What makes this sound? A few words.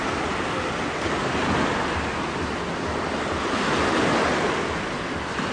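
sea waves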